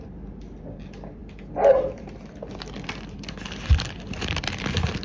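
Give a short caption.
Crinkly crackling rustle of a cellophane flower wrapper, with handling noise and dull knocks as the phone is picked up and carried against clothing.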